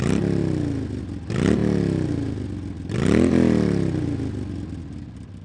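Harley-Davidson Night Train V-twin engine revved three times, each blip rising sharply and then falling slowly back toward idle.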